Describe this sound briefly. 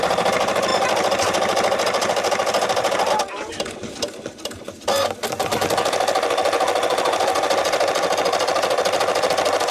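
Brother SE600 embroidery machine running, its needle stitching steadily through the hooped fabric as the embroidery arm moves the hoop.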